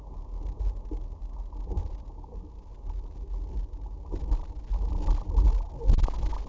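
Muffled rumble of wind and rushing water on a surfboard-mounted camera as the board planes along a breaking wave, getting louder about two-thirds of the way through.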